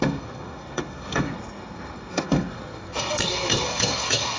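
Rubber-headed mallet knocking on a car's body panel during paintless dent repair. There are a few spaced strikes, then from about three seconds in a quicker run of sharper knocks, about three a second, with a light metallic ring.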